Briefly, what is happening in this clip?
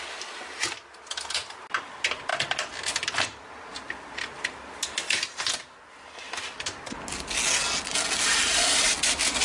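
Protective plastic film being peeled off a new Samsung refrigerator's plastic door bins and shelves: crackling, ripping film in spells, with many sharp clicks of the plastic parts.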